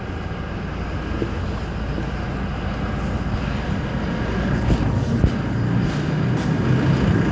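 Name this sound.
diesel engine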